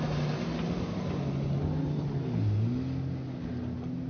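Jet skis speeding close past the boat, their engines running steadily, with a brief drop and rise in pitch about two and a half seconds in.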